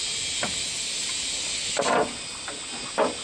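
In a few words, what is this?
insects, bamboo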